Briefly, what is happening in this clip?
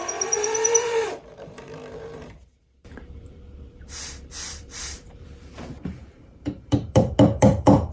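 A cordless drill whines briefly, rising in pitch.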